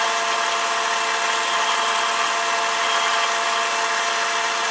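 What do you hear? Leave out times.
Metal lathe running steadily with a hand file held against the spinning brass ramrod pipe.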